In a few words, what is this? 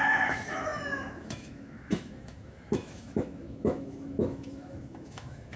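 rooster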